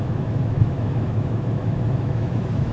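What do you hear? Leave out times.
Steady low drone of the ferry Aogashima-maru's engines under way, with an even hiss of wind and sea over it.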